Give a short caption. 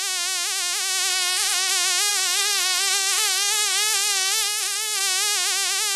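A fly's wings buzzing close up: a steady, high buzz that wavers slightly in pitch.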